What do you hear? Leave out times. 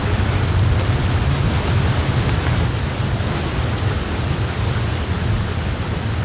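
Steady rain falling: an even hiss with a low rumble underneath.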